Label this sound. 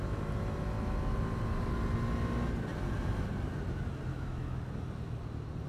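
motorcycle engine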